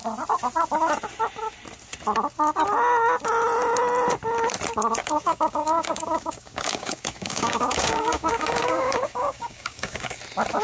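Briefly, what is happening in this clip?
Backyard hens clucking and calling, excited over a treat of dried mealworms.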